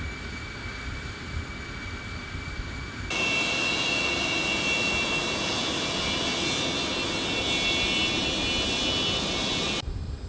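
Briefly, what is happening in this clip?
Steady turbine whine of a jet aircraft running on the ground, with several high fixed tones over a rushing noise.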